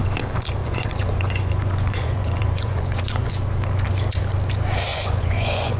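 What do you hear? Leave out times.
Close-miked eating by hand: wet chewing of rice and curry with frequent sharp lip and mouth clicks, and fingers squishing rice with curry on the plate, over a steady low hum.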